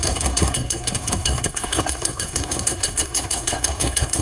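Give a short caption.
Wire balloon whisk beating cake batter by hand in a ceramic bowl, the wires rapidly clicking and scraping against the bowl. It comes in spells.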